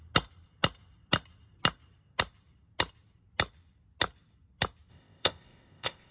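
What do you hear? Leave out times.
Sledgehammer pounding the old lower ball joint out of a rusty 1992–2000 Honda Civic front spindle (steering knuckle).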